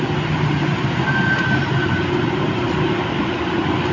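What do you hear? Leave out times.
Steady roadside street noise: a constant hum of passing traffic, with faint voices now and then.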